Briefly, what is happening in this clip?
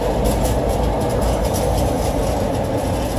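Steady low background rumble with no distinct event.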